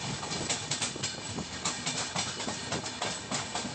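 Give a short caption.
A goods train of Indian Railways BOXN open-top wagons passing close by: steel wheels clattering rhythmically over the rail joints over a low rumble.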